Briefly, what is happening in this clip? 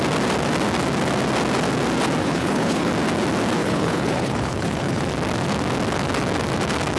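Light aircraft in flight: the steady drone of its engine and propeller under loud, even wind rush on the microphone.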